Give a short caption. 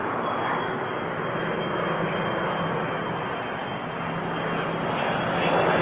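Airbus A330-200 twin jet engines on final approach with gear down, growing steadily louder as the airliner nears, with a high fan whine over the jet noise.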